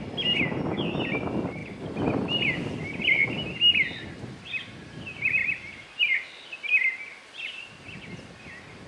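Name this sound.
birds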